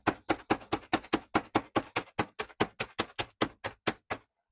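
Rapid, even knocks, about five a second, from hot Cheetos being pounded in a Ziploc bag to crush them into dust. The knocks pause briefly near the end.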